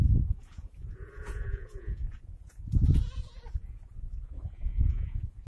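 Goats bleating, about three calls, over low rumbling thuds that are louder than the calls.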